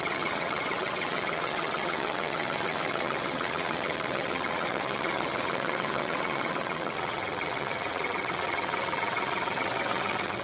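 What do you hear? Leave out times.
Engine of a homemade mini tractor model running steadily.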